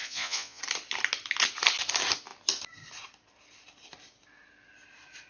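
Crinkling and rustling of a foil booster pack and trading cards being handled for about three seconds, then much quieter sliding of cards being flipped through.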